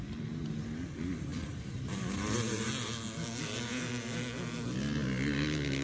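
Several off-road dirt bikes racing past, their engines revving hard with several overlapping, shifting pitches. It gets louder as the bikes come close, peaking twice.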